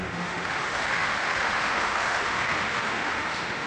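Audience applauding, a steady patter that fades slightly near the end.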